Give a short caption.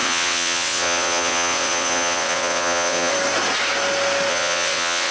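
Dog grooming blower dryer running steadily at full blast: a loud, even rush of air with a thin steady whine over it.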